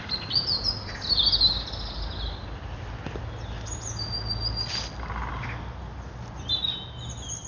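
Small birds chirping and calling in short bursts over a low, steady rumble of outdoor ambience.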